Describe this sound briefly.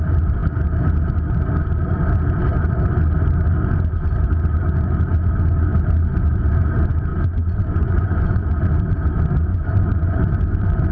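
Steady low rumble of riding noise, wind and road vibration, picked up by an action camera mounted low on a bicycle moving along a city street.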